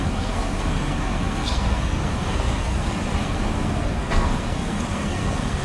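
Residential street ambience: a steady low rumble of distant traffic, with a short high chirp about one and a half seconds in and a soft knock a little after four seconds.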